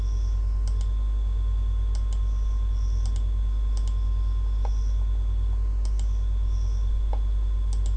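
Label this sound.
computer keyboard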